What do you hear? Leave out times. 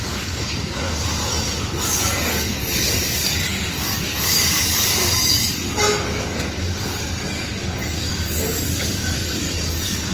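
Freight train cars, covered hoppers and tank cars, rolling past close by, their steel wheels running on the rails with a few brief squeals.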